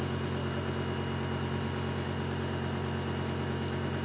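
A steady low hum that does not change, made of several even low tones, with faint hiss above it.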